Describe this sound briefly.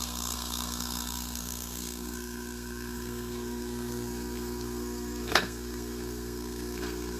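The DeLonghi EC155's newly fitted vibratory pump buzzing steadily as it pushes water through for a shot of espresso.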